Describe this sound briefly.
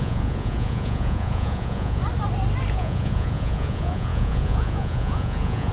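Crickets chirring: one steady, unbroken high trill, over a low steady rumble.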